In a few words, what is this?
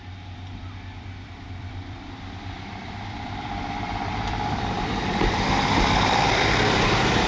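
diesel train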